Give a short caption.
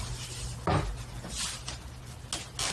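Wooden practice sword swishing through the air in a series of cuts, about half a dozen soft whooshes.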